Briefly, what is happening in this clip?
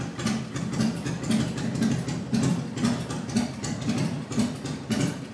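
Harley-Davidson Softail's V-twin engine idling loud with an uneven, pulsing beat, through open pipes with the baffles removed and an aftermarket cam.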